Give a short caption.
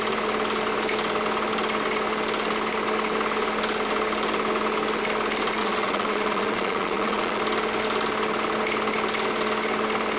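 8mm film projector running: a steady mechanical clatter from the film advance over a constant motor hum.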